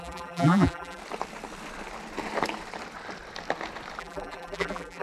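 Mountain bike tyres rolling over a loose gravel track, with scattered crunching clicks from the stones. A short voice-like sound that bends up and down comes about half a second in and is the loudest thing.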